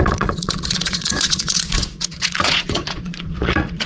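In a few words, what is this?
plastic film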